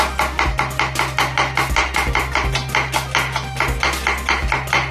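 Chef's knife slicing a red onion thinly on a wooden cutting board: a quick, even run of knife knocks against the board, about five a second.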